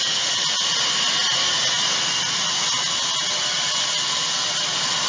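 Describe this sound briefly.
Electric band saw running steadily while its blade cuts through timber.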